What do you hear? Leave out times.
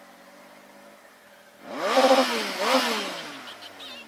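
Motorcycle engine running low and steady.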